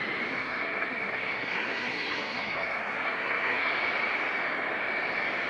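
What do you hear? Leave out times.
General Electric F110 turbofan jet engines of taxiing Mitsubishi F-2 fighters: a steady high whine over rushing exhaust noise.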